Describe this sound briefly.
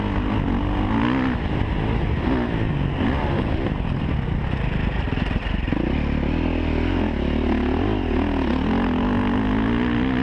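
Motocross bike engine at speed, heard close up from a camera on the bike, revving up and down without a break as the rider works the throttle and gears.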